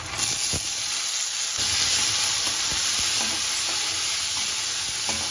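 Wet, soaked chana dal hitting hot tempering oil in a kadhai: a loud, steady sizzle that starts about half a second in. The dal is stirred with a spatula, with a few light scrapes against the pan.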